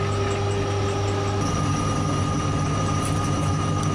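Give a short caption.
Colchester metal lathe running steadily: a loud hum with a steady high whine from its drive.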